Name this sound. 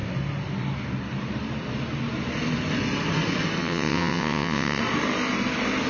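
race car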